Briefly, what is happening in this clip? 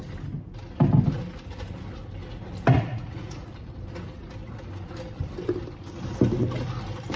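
Kitchen tap running into a steel sink while food is washed by hand in a plastic basin, a steady rush of water with splashing.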